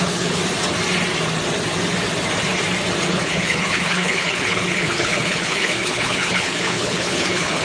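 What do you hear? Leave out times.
Small secondary-structure column concrete pump running steadily while fine stone concrete is fed into its hopper.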